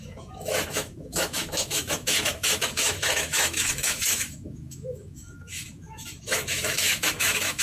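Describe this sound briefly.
Scissors cutting a sheet of paper.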